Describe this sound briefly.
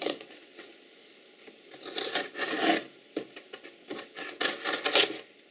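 Scissors cutting and slitting the packing tape on a cardboard box, with tape tearing and cardboard flaps scraping in irregular bursts.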